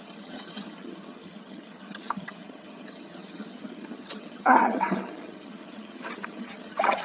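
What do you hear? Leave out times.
A hooked fish splashing at the surface beside a wooden canoe.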